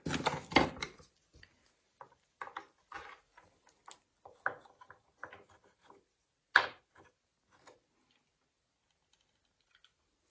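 Dry driftwood sticks clicking and knocking against each other and the tray as they are handled and shifted into place: a string of light knocks, with one louder knock a little under seven seconds in, dying away about eight seconds in.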